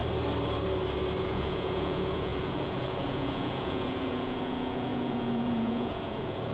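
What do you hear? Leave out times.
Orion VII NG transit bus in service, its Cummins ISL diesel engine and Allison B400R automatic transmission running steadily under way.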